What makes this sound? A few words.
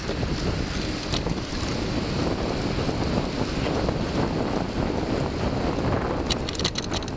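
bicycle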